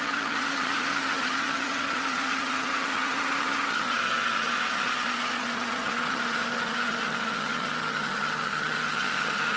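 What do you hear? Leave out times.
Yamaha FZ8's inline-four engine running at high revs, heard from on the bike at speed with wind rush. Its pitch steps down and climbs back several times.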